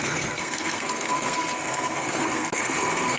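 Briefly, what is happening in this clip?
Sieg SX2P mini mill's end mill facing a small casting.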